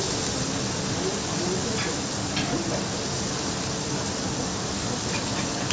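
Chicken sizzling steadily on a teppanyaki iron griddle, with a few light taps of a metal knife and fork against the hot plate.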